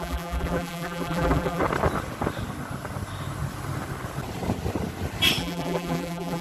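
Riding in the open back of a 4x4 pickup truck: steady vehicle rumble and rattling with wind buffeting the microphone, and one short sharp noise about five and a half seconds in.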